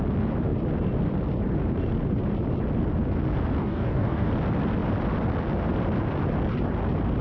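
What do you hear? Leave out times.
Twin big-block V8 engines of a 1997 29-foot Fountain step-hull powerboat running at speed, a loud steady drone mixed with rushing water and wind buffeting the microphone.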